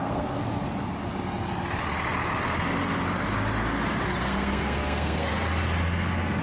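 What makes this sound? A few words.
bus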